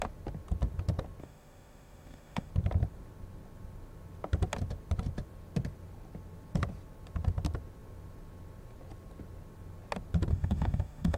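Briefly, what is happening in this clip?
Computer keyboard being typed on in short irregular bursts of keystrokes with pauses between, a few single strokes standing out louder.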